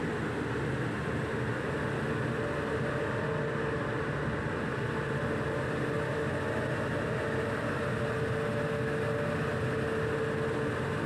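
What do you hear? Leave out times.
Rover 2300's straight-six engine running steadily on a rolling-road dyno, mixed with the whir of the dyno's large cooling fan.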